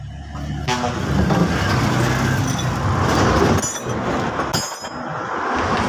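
A heavy vehicle's engine running, growing loud about half a second in and staying loud, with a few sharp metallic clinks.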